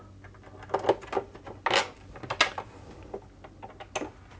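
Light clicks and scrapes of a Torx 20 screwdriver working screws out of a sewing machine's plastic housing, with sharper clicks about two, two and a half and four seconds in.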